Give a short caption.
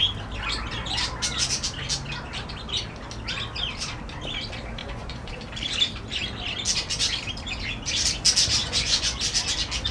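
A flock of budgerigars chattering.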